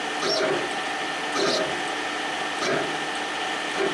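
Steady machine hum of a running K40 CO2 laser cutter setup with its fume-extraction fan, with three brief soft sounds a little over a second apart.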